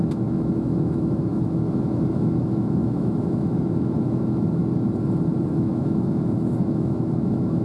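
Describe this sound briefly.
Boeing 777-200's Pratt & Whitney PW4000 turbofan engines at climb power just after takeoff, heard inside the cabin beside the engine: a steady, loud roar with a low hum held through it.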